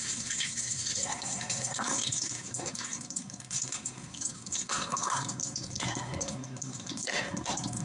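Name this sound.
frying pan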